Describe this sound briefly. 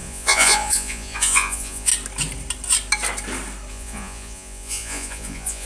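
Metal serving spoon clinking and knocking against a metal pot of chickpea curry. There are a few sharp clinks.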